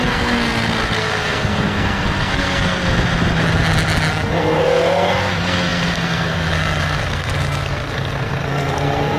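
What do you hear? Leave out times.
Motorcycle engine heard from an onboard camera at speed on a race track, its pitch climbing with the throttle and dropping sharply at gear changes and under braking, over a steady rush of wind and road noise.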